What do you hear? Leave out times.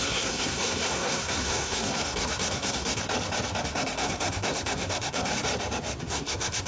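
A bristle paintbrush scrubbing charcoal onto paper in rapid back-and-forth strokes, a fast, dry, scratchy rubbing.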